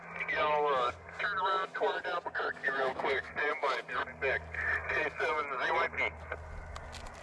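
A voice received on 2 m single sideband and played through a Yaesu FT-857D transceiver's speaker. The speech is thin and cut off in the highs, with a steady low hum beneath it.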